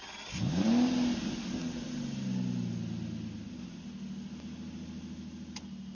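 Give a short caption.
A car engine starting.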